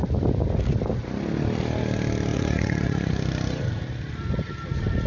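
Quad bike engine running steadily at low revs. There is irregular crackling and knocking in the first second or so.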